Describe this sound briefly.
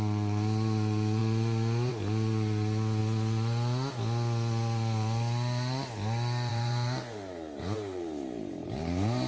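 A small engine running.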